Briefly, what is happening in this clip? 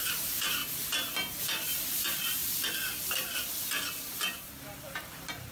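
Flat metal spatulas striking a large round steel griddle as kata kat is chopped and stirred on it.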